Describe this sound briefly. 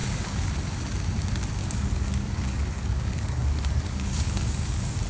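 Charcoal burning down in an open grill, a steady hiss with a few faint crackles over a low rumble.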